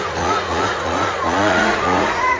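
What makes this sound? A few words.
leaf blower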